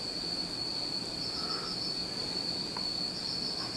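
Crickets chirping: a steady high trill with short pulsing bursts now and then, and a faint click about three seconds in.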